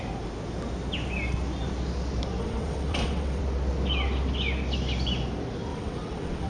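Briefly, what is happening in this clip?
Galahs heard through a glass door giving short chirping calls that fall in pitch: one alone.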